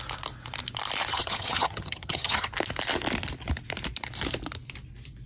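Crinkly wrapper of a football trading-card pack being torn open and pulled apart by hand: a dense run of crackles and rips that dies away about four and a half seconds in.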